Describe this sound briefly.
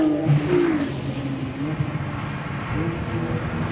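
A string of cars driving past at high speed, one after another. Each engine swells up as it approaches and its note drops as it goes by, with gear changes heard now and then.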